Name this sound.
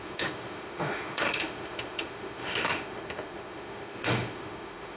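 cordless power tool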